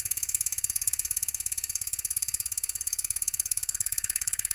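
H.E. Boucher S62 two-cylinder marine steam engine running fast: a rapid, even stream of exhaust beats with a hiss from the exhaust stack. The hiss brightens slightly about four seconds in.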